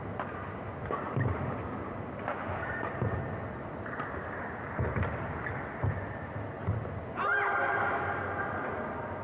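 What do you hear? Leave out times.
Badminton rally.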